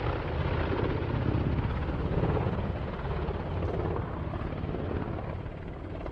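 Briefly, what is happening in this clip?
NH90 twin-engine military helicopter flying a close display.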